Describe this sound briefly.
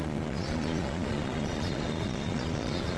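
Air-conditioning outdoor unit running with a steady machine hum, while the newly brazed compressor joints are checked for leaks. Faint bird chirps come through over the hum.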